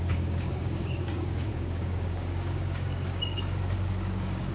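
Miniature amusement-park train running along its track, heard from a passenger car: a steady low drone from the train, with a few faint clicks and two short high squeaks.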